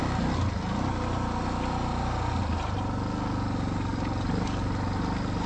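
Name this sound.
motorcycle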